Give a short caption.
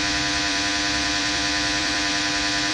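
Steady electrical hum and buzz: one constant low tone with many even overtones above it, unchanging throughout.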